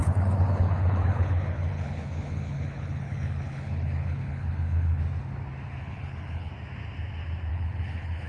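Low, steady diesel drone of an approaching BNSF train's GE Evolution-series locomotives, still some distance off.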